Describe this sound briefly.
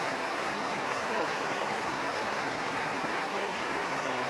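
Fast mountain river rushing over rocky rapids: a steady, unbroken rush of whitewater.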